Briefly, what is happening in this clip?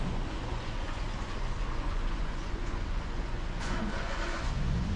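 Road traffic going by.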